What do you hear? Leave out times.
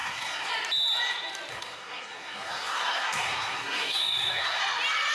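A volleyball bouncing several times on a hardwood gym floor, with players' voices calling out.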